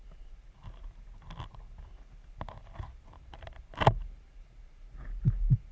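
Underwater sound through a camera housing on a speargun: a steady low rumble of water moving past, a sharp click about three and a half seconds in, and three low thumps near the end.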